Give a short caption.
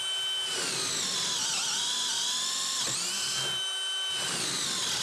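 DeWalt XR brushless hammer drill on speed three, boring through a wooden block under heavy load. The motor whine runs steadily, its pitch sagging and recovering a few times as the bit bites.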